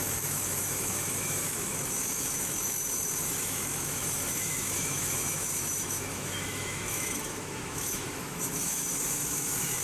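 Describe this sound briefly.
SANY crawler excavator's diesel engine running steadily under load as the machine swings and digs in mud.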